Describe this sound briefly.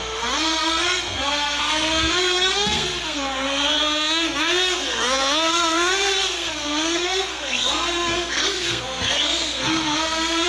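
The small nitro engine of a 1/16-scale Sportwerks Chaos RC buggy running hard with a high-pitched whine.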